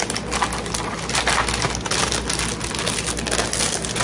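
Packaging and paper crinkling and rustling in the hands, with irregular crackles, as the next iron-on transfer is unwrapped and handled.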